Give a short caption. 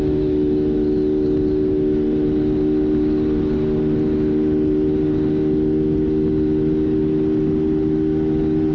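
A motor running at a constant speed: a steady hum of several held tones.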